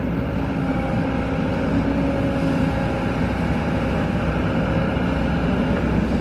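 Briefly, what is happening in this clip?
Kobelco SK200 excavator's diesel engine running steadily under hydraulic load while it loads soil into a dump truck, with the truck's diesel engine running alongside. A few sharp knocks and thuds, from the bucket and the soil dropping into the steel truck bed, stand out above the drone.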